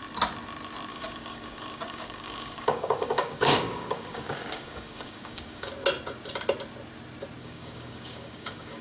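Handling noise of a guitar amplifier chassis and its parts being worked on with gloved hands: scattered sharp clicks and knocks of metal and plastic. A quick cluster about two and a half to three seconds in ends in the loudest click, and a few more come a little later. A faint steady tone stops about two and a half seconds in.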